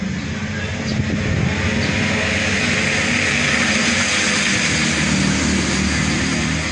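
An engine running nearby, a steady hum with a hiss above it, growing louder about one and a half seconds in and easing off near the end.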